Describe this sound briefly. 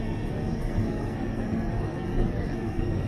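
Steady low background hum and rumble with faint steady tones, like kitchen machinery running; no distinct sound rises above it.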